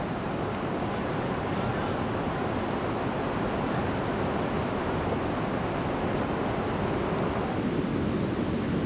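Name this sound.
stream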